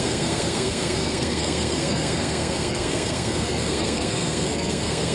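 Steady rushing airflow noise in a glider's cockpit in flight, deep and even, without breaks or changes.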